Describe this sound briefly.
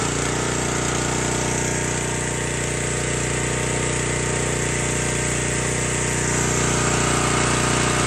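Small gas engine of a pressure washer running steadily, driving its 4 gpm AAA pump.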